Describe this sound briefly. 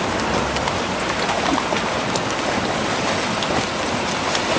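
Steady rush of water along the hull of a small motor tender under way, with many small splashes crackling through it.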